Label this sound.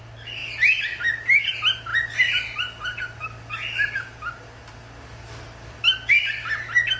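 cockatiel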